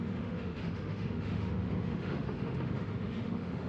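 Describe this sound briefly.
A Caterpillar 345B L hydraulic excavator's diesel engine running under load, its pitch rising and falling as the machine digs and swings. Scattered clanks and rattles come from the steel bucket and the rock.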